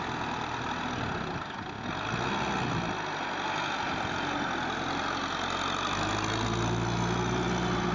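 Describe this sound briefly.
A farm tractor's diesel engine running under load while working through flooded paddy mud.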